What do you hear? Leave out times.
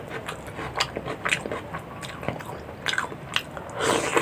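Close-miked eating of bone-in chicken curry with rice: irregular wet chewing and biting clicks.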